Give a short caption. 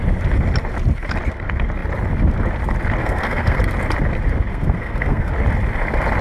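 Wind buffeting a mountain-bike action camera's microphone, mixed with the rattle and knocks of a downhill bike and its tyres over a rough dirt trail. The sound is dull and muffled.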